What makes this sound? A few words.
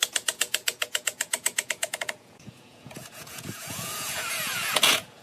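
cordless drill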